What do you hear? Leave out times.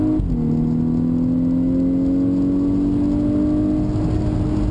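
A 2011 Volkswagen Golf VI R's turbocharged 2.0-litre four-cylinder engine pulling hard, heard inside the cabin over road noise.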